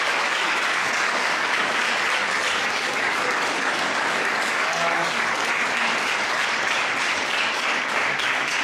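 Audience applauding, a steady clatter of many hands clapping at once.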